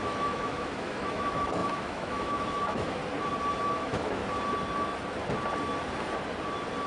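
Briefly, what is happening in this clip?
Kone escalator running under a rider.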